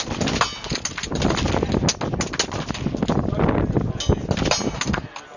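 Suppressed gunfire on a range: a rapid, irregular string of shots, closely spaced and at times overlapping, as if from more than one gun firing on the line.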